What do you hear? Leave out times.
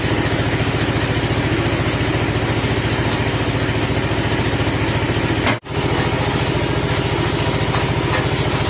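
A steady engine-like machine drone with a low hum, running on without change.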